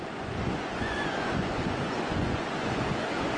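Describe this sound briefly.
Ocean surf breaking and washing in over a shallow beach, a steady rush of water, with wind buffeting the microphone.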